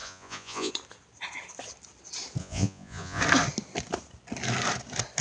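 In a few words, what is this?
dog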